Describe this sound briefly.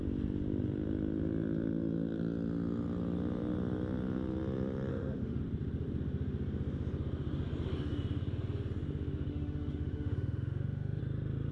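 Honda Astrea Grand's 100 cc single-cylinder four-stroke engine running under way through a gutted Honda Revo Absolute muffler, giving a bassy, mellow exhaust note.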